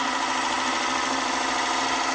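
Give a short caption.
Wood lathe spinning a dry cedar block while a hand-held turning tool cuts into it, over the lathe's steady low hum. The cutting comes in bursts: two short cuts.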